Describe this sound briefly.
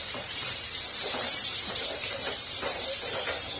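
Pieces of rupchanda (silver pomfret) fish sizzling steadily as they fry in hot oil in a steel kadai.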